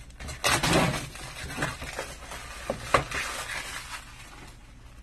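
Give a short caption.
Picture frames handled on a tabletop as they are opened: scattered knocks, clicks and scraping of the frame and its backing against the table and hands.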